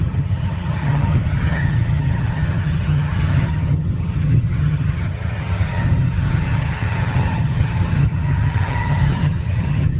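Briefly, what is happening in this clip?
A-10 Warthog's twin General Electric TF34 turbofan engines running as the jet taxis, a steady high whine over a low rumble.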